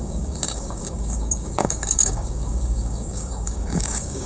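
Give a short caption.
Irregular light metallic clicks and taps, with a few sharper knocks, as parts and tools are handled while the head of a belt-driven piston air compressor is reassembled over a freshly glued gasket.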